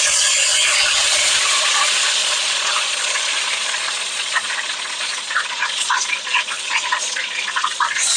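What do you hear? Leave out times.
Watermelon pieces frying in hot oil.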